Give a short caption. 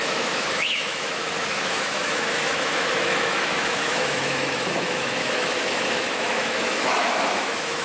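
An engine running steadily at a constant speed, with an even hum held through it.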